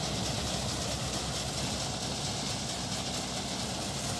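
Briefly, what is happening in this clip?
Combine harvester running while cutting a standing grain crop: a steady engine hum under a loud, even mechanical hiss.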